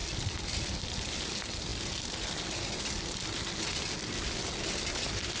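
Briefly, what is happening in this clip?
Wind buffeting the microphone outdoors: an uneven low rumble with a steady crackling hiss over it.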